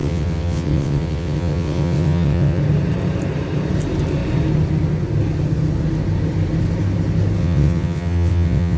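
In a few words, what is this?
parakeet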